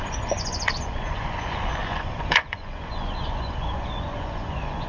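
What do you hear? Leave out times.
A small largemouth bass splashes into shallow water as it is released.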